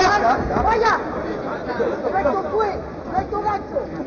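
Arena crowd voices: many spectators talking and shouting at once, with a few sharp smacks in the first second.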